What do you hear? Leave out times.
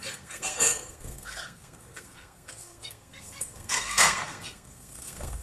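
A few short animal cries.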